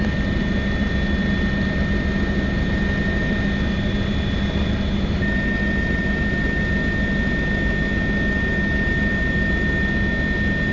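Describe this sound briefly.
Steady engine and cabin noise inside a helicopter in flight: a continuous low rumble with a low hum and a few steady high-pitched whining tones.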